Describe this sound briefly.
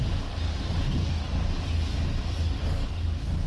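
Compressed-air paint spray gun hissing steadily as it sprays paint onto a truck bumper, over a steady low machine hum.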